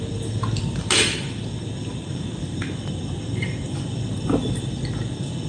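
Metal spoon and fork clinking and scraping against a plate of rice: a few light clinks, with one sharper clink about half a second in, over a low steady hum.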